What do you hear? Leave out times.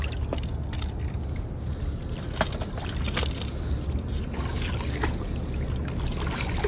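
Water splashing and sloshing in the shallows as a hooked blue catfish is worked to the rocks and scooped into a landing net.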